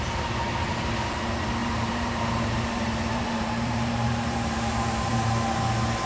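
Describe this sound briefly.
Freight train of covered hopper cars rolling past.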